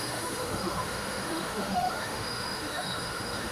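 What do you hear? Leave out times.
Ship's engine-room machinery running: a loud, steady, continuous din with a low hum and thin high whines over it, unchanging throughout.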